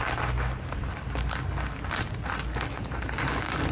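A knife slicing through a nori-wrapped sushi roll, the dried seaweed sheet crackling and tearing in several short, faint strokes.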